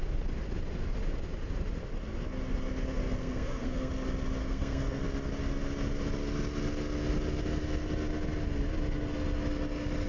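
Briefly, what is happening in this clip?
Motorcycle engine at speed, heard from the rider's own bike, holding a steady note that climbs slowly and dips sharply in pitch several times as gears change. Heavy wind rumble on the microphone lies underneath.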